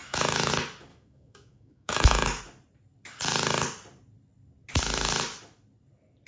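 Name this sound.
MIG welding arc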